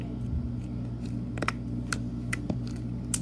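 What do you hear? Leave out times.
White slime squeezed and poked by hand, giving scattered small clicks and pops, over a steady low hum.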